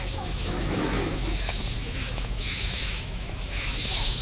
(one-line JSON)
{"title": "BiHu Park, Taipei City - Brush", "date": "2014-05-04 11:45:00", "description": "Brush, Clean the floor, Aircraft flying through", "latitude": "25.08", "longitude": "121.58", "altitude": "13", "timezone": "Asia/Taipei"}